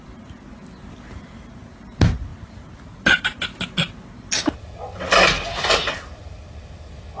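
A sharp knock, then a quick run of about five light clicks and taps a second later. About five seconds in comes a louder clattering rattle: a cat pawing at a door's mail slot flap, knocking the flap.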